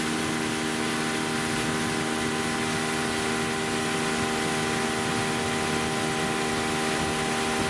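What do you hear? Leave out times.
Yamaha 9.9 GMHS two-stroke outboard motor running steadily at constant speed.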